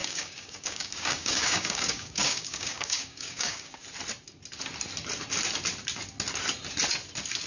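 Aluminium foil crinkling and crumpling as hands fold it closed around a rack of ribs: a dense, uneven run of sharp crackles.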